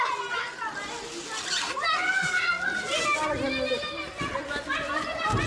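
Children's voices shouting and calling out as they play.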